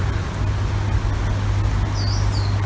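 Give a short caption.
Steady low hum of a running hot tub's pump.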